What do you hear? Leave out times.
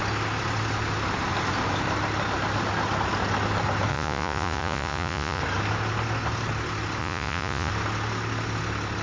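Cat D6N bulldozer's diesel engine running steadily, a deep, even drone with small wavering shifts in pitch.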